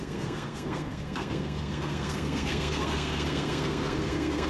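Freight train's steel gondola cars rolling past close by: a steady rumble of wheels on rails, with a few sharp clicks of the wheels over the track.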